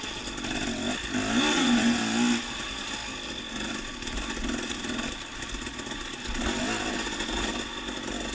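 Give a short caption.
Dirt bike engine heard from the rider's own bike, its pitch rising and falling again and again as the throttle is opened and closed over rough trail, with scattered low knocks.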